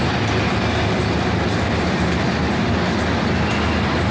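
Diesel locomotive engine running with a steady low drone as a train nears the level crossing. A faint high ticking comes about twice a second.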